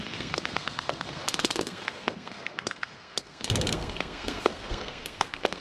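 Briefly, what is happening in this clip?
Small-arms blank fire from many guns at once: a dense, irregular crackle of shots, some coming in quick strings like automatic fire.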